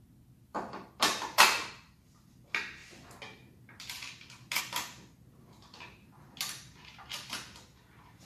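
Plastic and metal parts of an electric chainsaw being handled and fitted together, the side cover set down over the bar and chain and pressed onto the body: a series of irregular clacks and scrapes, the loudest about one and a half seconds in.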